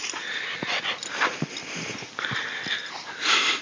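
A dog plunging through deep powder snow: soft, irregular rustling and crunching of snow with scattered small clicks.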